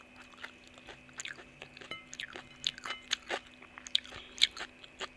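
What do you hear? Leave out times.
A person chewing close to the microphone, with crisp, rapid crunches from bites of raw vegetables such as small round eggplant and cucumber, eaten with rice and spicy mango salad.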